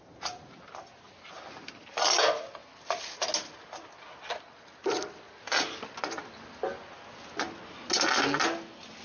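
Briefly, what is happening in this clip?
Irregular knocks and clinks from a discarded metal floor lamp being handled, its pole and cracked base bumping on concrete pavement. The knocks are scattered.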